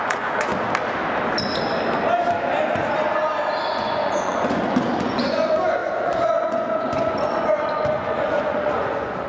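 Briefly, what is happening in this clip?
Basketball dribbled on a hardwood gym floor during a game, with repeated bounces ringing in a large, echoing gym. Indistinct voices run underneath.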